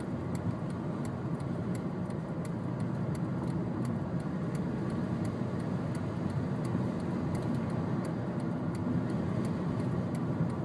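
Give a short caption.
Steady rumble of a car driving, heard from inside the cabin.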